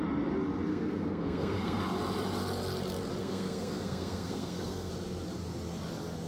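A pack of dirt-track race cars running hard as the field takes the restart, their engines blending into one loud, continuous noise that swells as the cars pass about one and a half to two and a half seconds in.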